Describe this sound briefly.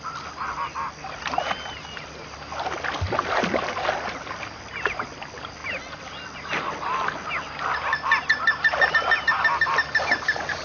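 Giant river otters calling while feeding.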